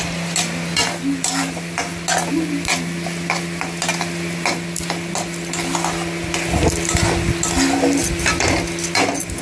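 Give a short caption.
Metal spatula stirring and scraping upma around a metal kadai, with frequent sharp clicks of the spatula against the pan over a steady low hum.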